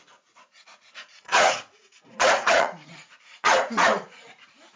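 Staffordshire bull terriers barking in rough play, about five loud barks from one and a half seconds in, mostly in quick pairs, with quieter panting between.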